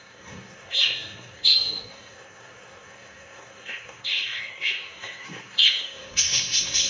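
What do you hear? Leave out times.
A flock of budgerigars chattering: rapid overlapping chirps, warbles and squawks.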